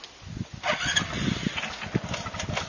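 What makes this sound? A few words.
engine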